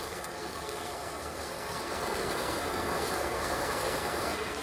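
Pork sausage patty sizzling steadily in hot oil in a non-stick skillet, just turned over with a silicone spatula; the sizzle grows a little louder after about two seconds.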